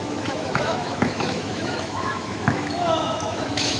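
A basketball being dribbled on a hard court floor during play, a handful of separate bounces at uneven spacing, with spectators' voices and shouts around it.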